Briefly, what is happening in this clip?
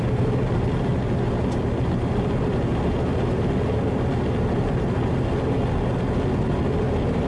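Steady engine drone and road noise inside a semi-truck's cab, the tractor-trailer cruising at highway speed.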